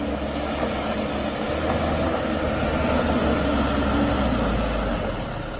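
Motor vehicle engine running close by with a deep, steady note, growing to its loudest about three and a half seconds in, then fading away as the vehicle moves off.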